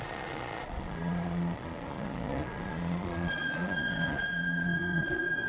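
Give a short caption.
Kenworth T880 hook truck running its Palfinger T-50 hooklift hydraulics as the hook arm sets a roll-off dumpster down.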